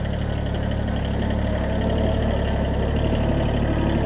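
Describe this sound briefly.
Kubota B7001 compact tractor's small two-cylinder diesel engine running steadily as the tractor drives across the forest floor.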